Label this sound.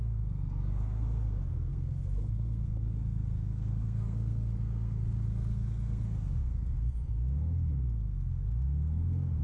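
car engine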